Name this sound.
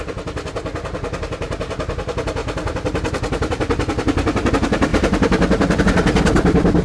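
steam locomotive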